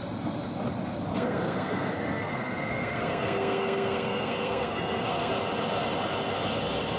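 Steam hissing steadily from the standing SR Merchant Navy class Pacific 35028 Clan Line. About a second and a half in the hiss gets louder and brighter, and a couple of seconds later a faint steady tone joins it.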